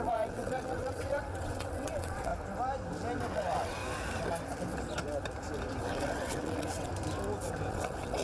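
Outdoor hubbub of children's voices, short calls and chatter from several people at once, over a steady low background noise.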